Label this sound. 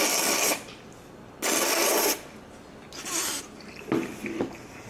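slurping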